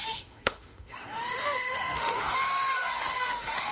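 A single sharp crack of a fastpitch softball bat hitting the ball, followed about half a second later by many high-pitched voices cheering and shouting at once.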